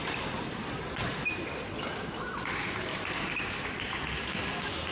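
Badminton hall ambience: scattered sharp smacks of rackets hitting shuttlecocks, with the strongest two close together a little over a second in, and short high squeaks of shoes on the wooden court floor, over a low murmur of voices echoing in the large hall.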